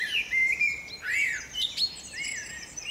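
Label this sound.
songbird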